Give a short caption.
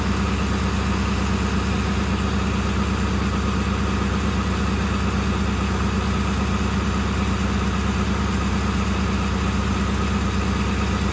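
ZCU-30 diesel-electric locomotive idling steadily at close range, a deep even engine hum with no change in speed.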